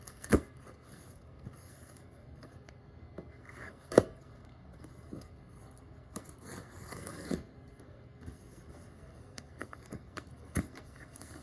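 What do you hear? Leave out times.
Cardboard shipping box being handled and cut open.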